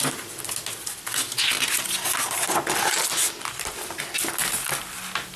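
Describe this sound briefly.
Paper pages of a spiral-bound sketchbook being handled and turned, rustling and crinkling in irregular bursts.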